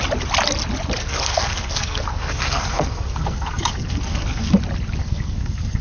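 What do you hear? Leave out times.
A canoe being paddled.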